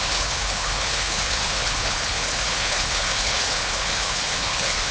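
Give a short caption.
Heavy rain pouring down in a steady hiss, with a low rumble underneath.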